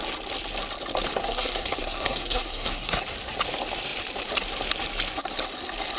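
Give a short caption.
Continuous clatter and rattle of a mountain bike descending a rough dirt and root trail, heard through a camera mounted on the bike itself, with tyre noise and many small clicks and knocks from the shaking bike.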